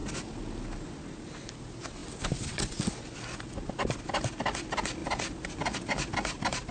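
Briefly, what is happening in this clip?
Sakura Micron fineliner scratching across paper in quick, short hatching strokes, a rapid series of scratches.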